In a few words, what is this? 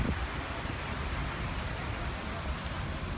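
outdoor ambience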